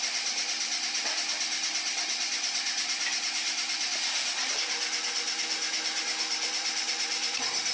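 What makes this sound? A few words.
machine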